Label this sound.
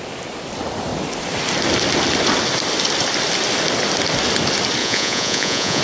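rain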